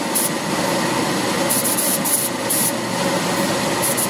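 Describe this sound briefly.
Air compressor running steadily, a motor-driven hum under a hiss.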